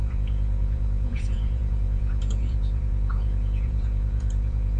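Steady electrical mains hum on the recording, with a few faint clicks that fit a computer mouse being clicked.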